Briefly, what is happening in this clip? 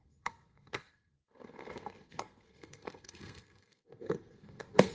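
A crinkly plastic snack bag rustling as its contents are poured into a plastic food container, among sharp clicks and knocks of the plastic container and lids being handled on a stone countertop.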